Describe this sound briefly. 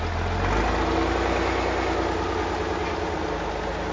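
Diesel engine of a six-wheel-drive trial truck running at low revs under load as the truck crawls over mud mounds.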